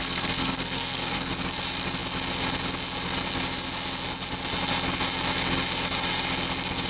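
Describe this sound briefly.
Stick (SMAW) welding arc crackling and hissing steadily as a bead is run on the heavy steel of an excavator bucket ear.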